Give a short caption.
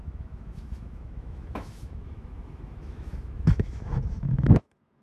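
Rumble of a handheld camera being carried.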